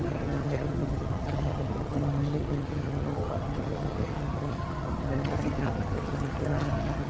berlin: friedelstraße - the city, the country & me: late night passers by
the city, the country & me: september 10, 2011
Berlin, Germany